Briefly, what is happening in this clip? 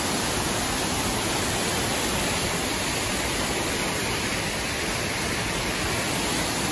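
Small woodland waterfall cascading down steep rock ledges: a steady, even rush of falling water.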